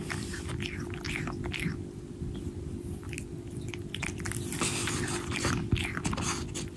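Domestic cat chewing a treat held in a person's fingers: faint, irregular clicks and crunches of its jaws over a low steady hum.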